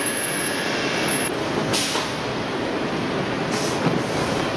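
Core veneer composer and plywood-line machinery running steadily, with a high thin squeal through the first second and a half and two short bursts of hiss, about two seconds and about four seconds in.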